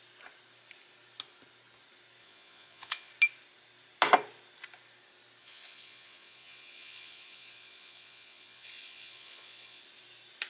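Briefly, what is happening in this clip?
Kimchi fried rice hissing and sizzling in a small lidded black pot, broken by sharp clinks of a spoon, lid and dishes.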